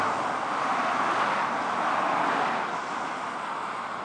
Thorley Lane over Ringway Road
Lots of cars passing under
Ringway, Greater Manchester, UK, 30 September 2010, 18:07